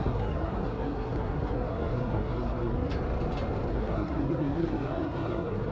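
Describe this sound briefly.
Skid steer running under load with a hydraulic power rake attachment, its rotating drum churning through dry soil and grass. The noise is loud and steady, with a faint whine that wavers in pitch now and then.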